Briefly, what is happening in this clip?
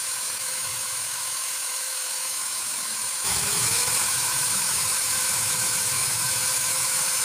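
Electric drill running steadily with a motor whine, spinning a fishing float held on a wire in its chuck.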